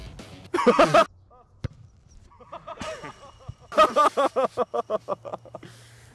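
Young men shouting and then laughing in quick, repeated bursts.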